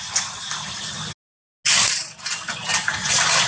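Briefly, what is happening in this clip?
Baby monkey mouthing and sucking on a pacifier: soft wet smacks and small scattered clicks.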